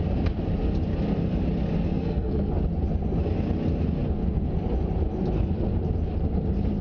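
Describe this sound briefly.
Ford Mustang GTS rally car's engine running hard at speed, heard from inside the cabin: loud and steady throughout.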